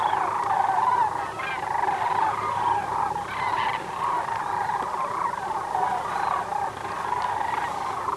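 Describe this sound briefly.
A large flock of sandhill cranes calling without pause: a dense chorus of many overlapping calls.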